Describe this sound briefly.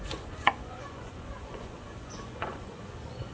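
Kitchen knife cutting peeled pineapple on a wooden cutting board: irregular sharp knocks as the blade goes through the fruit and taps the board, sometimes several in quick succession.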